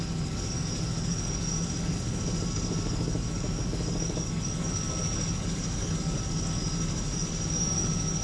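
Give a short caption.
Helicopter in steady flight heard from inside the cabin: a constant low drone from the rotor and engine, with a thin high whine that creeps slightly higher in pitch.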